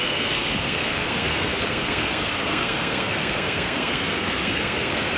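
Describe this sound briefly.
Steady rushing of river water running over the rapids below, an even hiss with no break.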